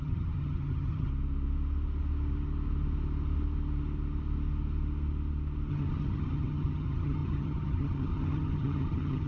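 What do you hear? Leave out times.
Single-engine light aircraft's piston engine at full power through the takeoff and climb-out, heard inside the cockpit.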